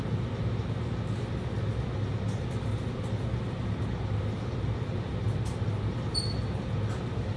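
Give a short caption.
Steady low hum with a faint hiss: classroom room tone.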